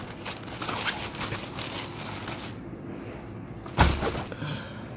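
Soft rustling and scraping of packaging as a laptop is slid out of its protective sleeve, with one sharp thump about four seconds in.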